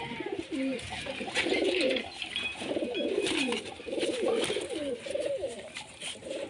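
A flock of giribaz (Murshidabad high-flyer) pigeons cooing, many overlapping coos that swoop down and up in pitch.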